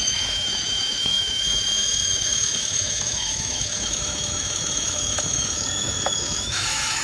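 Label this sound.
camera motor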